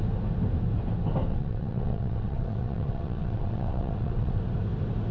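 Steady low rumble of a moving passenger train heard from inside the carriage, as it runs along the track.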